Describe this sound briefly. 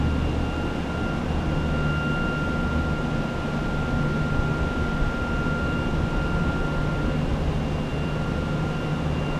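Several carpet-drying air movers and a dehumidifier running steadily, set up to dry out a water-damaged building.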